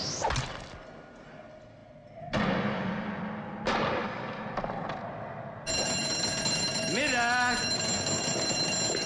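A break bell rings steadily for about four seconds, announcing the lunch break, with a shout of "Mittag!" over it. Before it come a quick rising whistle-like sweep and a few sharp knocks.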